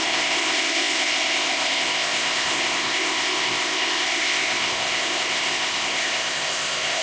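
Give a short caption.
Brushed motors of a micro quadcopter whining steadily in flight over a constant hiss.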